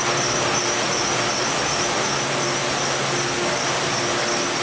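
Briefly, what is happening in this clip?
Loud, steady machinery noise from a plastic-bag factory floor, where blown-film extrusion and bag-making lines are running.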